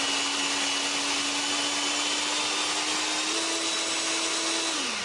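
Ravelle electric food chopper running, its motor humming steadily as it blends a spice paste of chillies, shallots, garlic and candlenuts with oil. The pitch steps up slightly about three and a half seconds in, then slides down near the end as the motor winds down.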